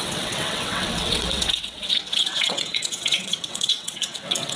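Hot oil sizzling and crackling in the wells of a paniyaram pan as the fried egg paniyarams are lifted out. The sizzle turns into a sharper, spikier crackle a little under two seconds in.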